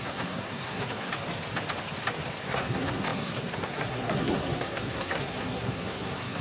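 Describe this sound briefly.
Thunderstorm: steady heavy rain with drops ticking close by, and thunder rolling.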